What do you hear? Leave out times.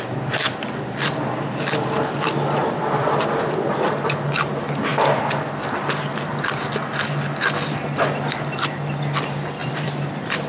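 Close-miked eating: a person biting and chewing crunchy food, with many sharp, irregular crunches throughout.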